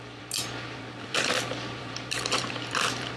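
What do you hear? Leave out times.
A person chewing mouthfuls of crunchy cheese-coated Cheetos popcorn, with irregular sharp crunches and crackles and a few short closed-mouth hums. The foil snack bag crinkles as it is handled.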